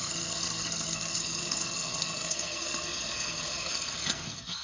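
DeWalt brushless cordless drill running steadily as its bit bores a pilot hole through 1/8-inch stainless steel plate; the motor cuts off sharply just before the end.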